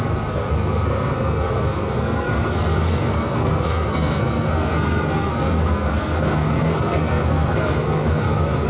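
Tokyo DisneySea Electric Railway train running along its track, heard from on board: a steady low rumble of wheels and motor, with a few faint ticks.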